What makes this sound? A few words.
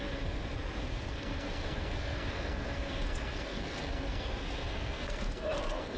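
wind noise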